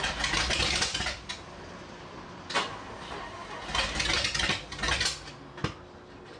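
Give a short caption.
A barn-find Ford Thunderbird's V8 being cranked in several short bursts, sputtering and dying away each time without staying running. It is being started for the first time since 1973.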